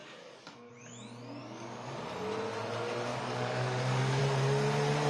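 National (Panasonic) Powerful & Compact canister vacuum cleaner switched on: a click about half a second in, then the motor spins up with a rising whine, growing louder until it runs steadily at full speed from about three and a half seconds in.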